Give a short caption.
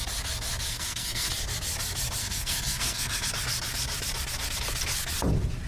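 400-grit wet sandpaper rubbed by hand over a plastic car headlight lens in quick, even side-to-side strokes.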